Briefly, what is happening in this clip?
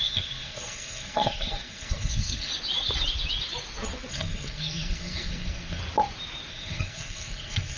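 Irregular sharp knocks and taps as vegetables are cut on an upright curved floor blade (aruvamanai) and the pieces drop into an aluminium plate. Birds chirp in the background.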